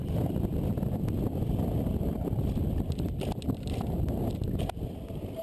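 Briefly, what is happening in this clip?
Wind buffeting the microphone of a camera riding on a mountain bike, together with tyre rumble over paving.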